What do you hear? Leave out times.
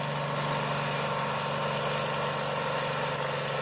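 A farm stock pulling tractor's diesel engine runs hard and steadily under load as it drags a weight-transfer sled, putting out black exhaust smoke.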